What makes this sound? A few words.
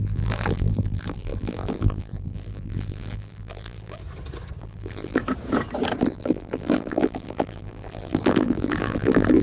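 cardboard box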